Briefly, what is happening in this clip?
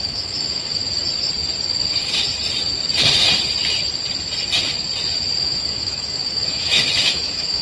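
A faint, steady insect chorus, holding two continuous high-pitched tones.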